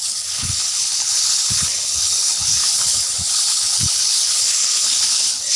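Tall grass swishing and rustling as people push through it on foot, with soft footstep thuds about once a second.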